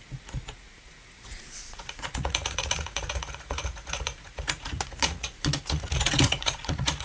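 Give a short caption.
Typing on a computer keyboard.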